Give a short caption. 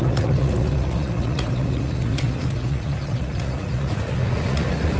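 Metal ladle clicking and scraping against a metal wok as broth is scooped out into a bowl, with sharp light clicks scattered throughout.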